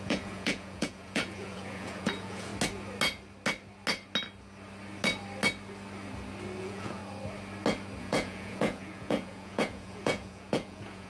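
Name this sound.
hammer on anvil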